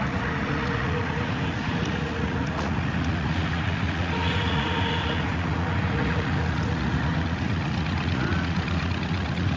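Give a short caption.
A steady outdoor din of background voices and engine noise.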